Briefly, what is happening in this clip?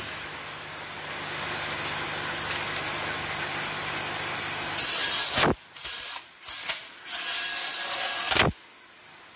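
Industrial vertical band saw running with a steady low hum while ABS plastic strips are pushed through the blade; the cutting comes as stretches of loud hissing noise, with a few sharp knocks in between.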